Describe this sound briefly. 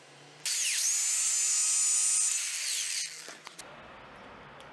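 Corded electric drill boring into a wall.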